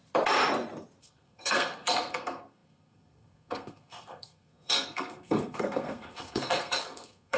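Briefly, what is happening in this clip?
Metal hand tools and clamps clinking and knocking against a steel door frame: an uneven run of metallic clicks and clatter.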